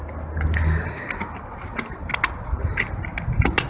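Hands handling the folded solar panel's fabric straps and plastic fittings: soft scraping with a few light clicks, two close together partway through and a sharper click near the end.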